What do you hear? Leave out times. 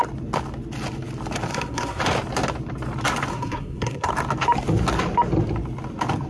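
Checkout barcode scanner giving several short single beeps as items are passed over it. Between the beeps come rustles, knocks and clatter of goods being handled and dropped into bags.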